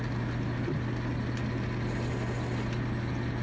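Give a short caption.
A 10-inch Logan metal lathe running steadily with a constant motor hum while a threading tool cuts a 14 TPI thread in an aluminium part.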